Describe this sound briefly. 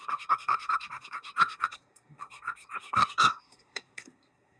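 Small sharp clicks and taps of metal tools and fingers handling a vintage Rolex watch movement, spaced irregularly, with a few louder knocks.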